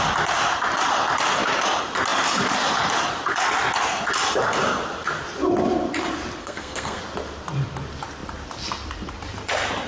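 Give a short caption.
Table tennis rally.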